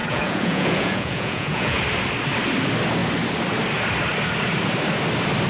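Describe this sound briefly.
A steady engine drone under the rushing hiss of sea wash and spray, as a motor lifeboat drives hard through heavy seas.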